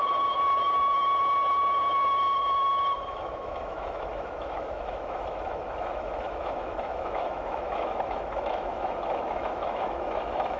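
Sharp Stewart 2-4-0 steam locomotive's whistle held on one steady note, cutting off suddenly about three seconds in, then the noise of the train running along the track.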